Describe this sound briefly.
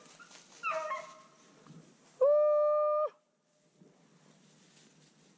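Hunting beagles giving tongue.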